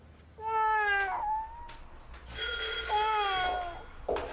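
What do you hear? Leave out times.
A baby crying in a pram, in loud, falling wails: an infant running a temperature after his vaccinations.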